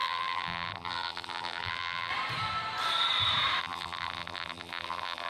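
Volleyball being played in a gymnasium: a dull thud of the ball about every second during a serve and rally, over a steady murmur of players' and spectators' voices.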